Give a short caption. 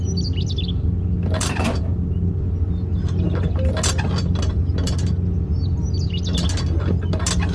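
Scattered small clicks and taps of plastic and metal parts being handled as a model cultivator is hitched to a miniature tractor's spring-loaded drawbar and pinned in place, over a steady low hum.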